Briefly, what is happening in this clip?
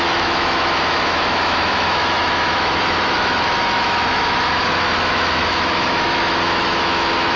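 Detroit Diesel 8V92 turbocharged two-stroke V8 marine diesel running steadily, loud and close in the engine room.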